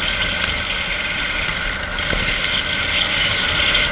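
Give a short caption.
Yamaha XT660's single-cylinder four-stroke engine running steadily as the motorcycle rides along a dirt track, with wind buffeting the microphone.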